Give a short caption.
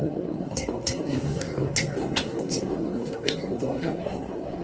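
Close-miked chewing of a mouthful of fried rice and chicken: soft wet squishing with many small sharp mouth clicks scattered through it.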